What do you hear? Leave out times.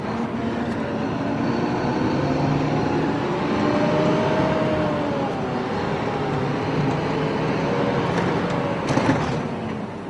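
Engine of the vehicle carrying the camera, heard from inside, its pitch rising and falling slowly as it speeds up and slows in city traffic.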